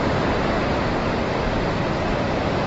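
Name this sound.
ocean surf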